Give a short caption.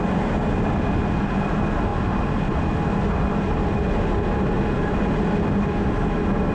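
Gornergrat Bahn electric cogwheel train running downhill on its rack line: a steady, even running noise with a constant hum.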